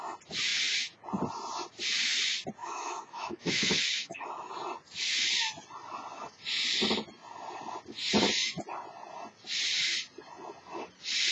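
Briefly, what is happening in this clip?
A person blowing up a large duck-shaped balloon by mouth, breath after breath: a quick hissing intake of air.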